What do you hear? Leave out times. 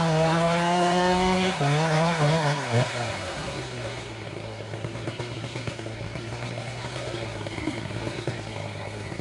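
Echo CS-590 two-stroke chainsaw idling.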